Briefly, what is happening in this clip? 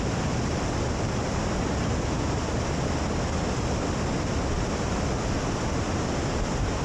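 Steady rush of water from a mountain spring stream.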